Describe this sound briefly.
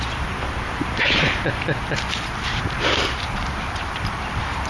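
A dog sniffing and snuffling with its nose down a hole in the soil.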